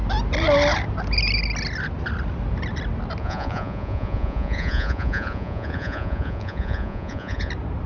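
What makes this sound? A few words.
lorikeet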